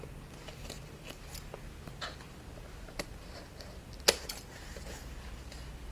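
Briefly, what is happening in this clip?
Scissors snipping now and then while paper and craft materials are handled.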